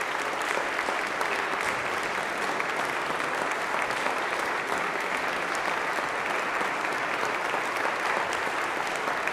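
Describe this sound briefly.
Audience applauding steadily after a piano performance.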